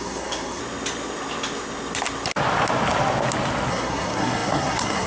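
Even, clock-like ticking at about two ticks a second. About two and a half seconds in it cuts off abruptly, replaced by a steady outdoor background hiss with a few sharp clicks.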